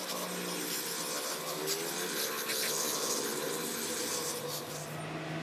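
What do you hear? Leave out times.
Straight grinder with a rotary buffing wheel abrading the surface of a rubber tyre-repair patch: a steady rasping scrape over the tool's running hum. This roughens the rubber so the patch will bond.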